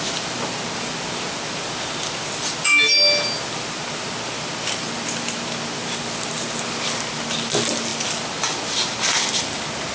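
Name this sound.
handling sounds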